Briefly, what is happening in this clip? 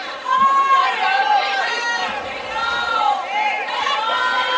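Ballpark crowd and players' voices: many overlapping shouted calls and chatter from the stands and dugout while the batter waits for the pitch.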